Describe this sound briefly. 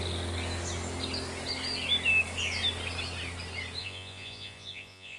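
Baya weavers giving many quick, high chirps over a low steady hum.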